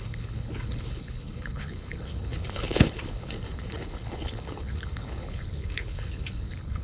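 Kitten chewing and licking wet cat food from a metal tray, many small irregular wet clicks. One sharp knock about three seconds in is the loudest sound.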